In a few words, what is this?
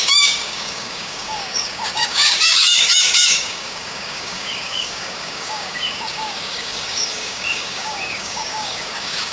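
parakeet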